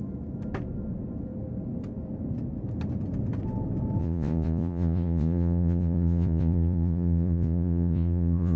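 Airbus A320-family jet heard from inside the cabin, a dense rumble of engine and airflow that grows louder from about two and a half seconds in and then holds as thrust comes up for the takeoff roll. Light rattles and knocks sound over the rumble.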